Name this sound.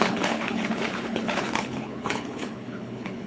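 chip bag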